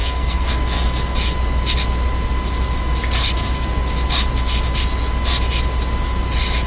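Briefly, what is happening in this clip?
Marker pen drawing on paper: a string of short, quick scratchy strokes.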